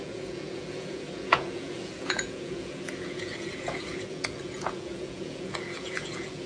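Metal spoon stirring a thick yogurt mint sauce in a ceramic bowl, with a few sharp clinks where it knocks the bowl, the loudest about a second in. A steady low hum runs underneath.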